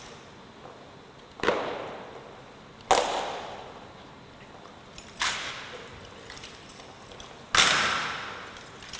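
Rifle drill by a drill team: four sharp strikes of rifles being slapped and struck in unison, a couple of seconds apart, with a faint one near the end. Each rings out with a long echo as in a large hall.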